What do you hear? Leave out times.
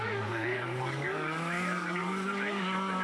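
Ford Escort rally car's engine under load through a tight chicane.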